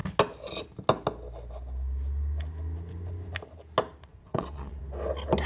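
A small dish clinking and knocking as it is handled right next to the microphone, with about half a dozen sharp knocks spread through, over a steady low hum.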